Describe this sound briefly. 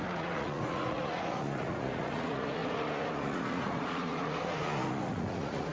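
Several winged dirt-track race car engines running together, their pitch rising and falling over and over as the cars accelerate through the turns and pass by. The sound stays loud, with the engines overlapping the whole time.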